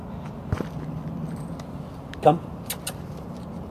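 A few sharp light clicks as a leashed border collie puppy gets up and walks, over a steady low background hum.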